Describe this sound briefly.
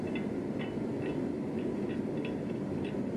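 Steel tooling and tongs clinking and knocking as they are set under the die of a forging press, over a steady roar of shop machinery.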